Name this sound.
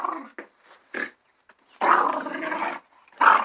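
dog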